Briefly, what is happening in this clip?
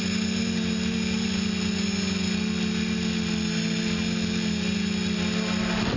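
TBS Discovery quadcopter's electric motors and propellers droning steadily in flight, heard from the onboard camera.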